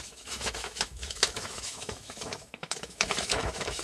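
A sheet of paper being folded and creased by hand into a paper airplane, with irregular rustling and crinkling and a sharp crackle just before the end.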